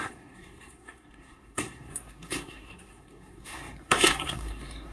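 Metal spoon scraping and clinking against a metal kadai as cooked spinach is stirred and scooped, in a few separate strokes with the loudest about four seconds in.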